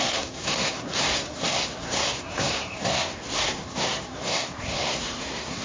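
Nacho cheese tortilla chips crunching as they are crushed by hand in a bowl, an even crackle about three times a second.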